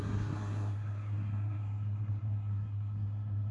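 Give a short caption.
1979 Suzuki GS750's air-cooled inline-four running through its original exhaust.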